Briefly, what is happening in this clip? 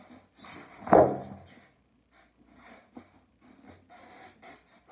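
Skateboard practice on carpet: shoes scuffing and the board's wheels rolling and scraping on the carpet, broken by four thuds of the wooden deck landing, two of them much louder than the others.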